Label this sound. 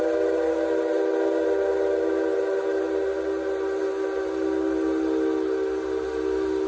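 train whistle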